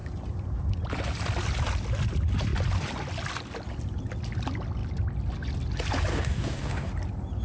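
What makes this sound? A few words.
fish splashing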